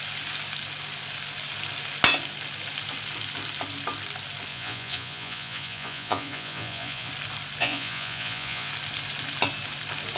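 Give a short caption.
Sliced onions sizzling in hot oil in a metal kadai, with a steady hiss.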